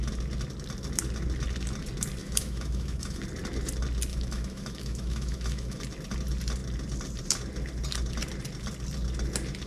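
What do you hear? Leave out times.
Pot of water at a rolling boil, bubbling steadily with scattered small pops over a low steady hum.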